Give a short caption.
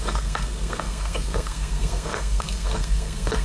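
A mouthful of chalk being chewed.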